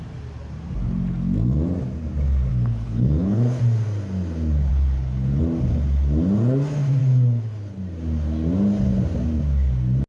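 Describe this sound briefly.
Tuned four-cylinder hatchback engines, among them a Vauxhall Corsa VXR's 1.6 turbo, revved repeatedly in an underground car park: a run of short revs whose pitch rises and falls.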